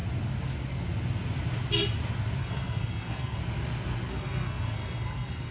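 Steady low rumble of passing street traffic, with one short horn beep about one and a half seconds in.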